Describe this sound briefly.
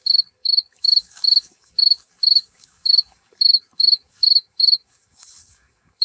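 Cricket chirping.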